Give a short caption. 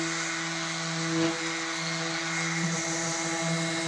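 Electric orbital sander running at a steady speed, its pad sanding a fibreglass skateboard deck: a steady motor hum with an abrasive hiss.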